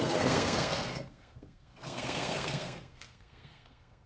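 Chalkboard eraser wiped across a blackboard in two strokes of about a second each, the second starting about two seconds in.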